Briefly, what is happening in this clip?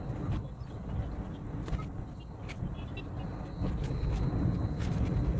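Steady low road rumble of a car driving in city traffic, heard from inside the car, with a few faint clicks.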